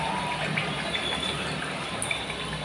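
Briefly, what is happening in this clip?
Sabudana (tapioca pearl) mixture frying in hot oil in a steel pan: a steady sizzle and bubbling.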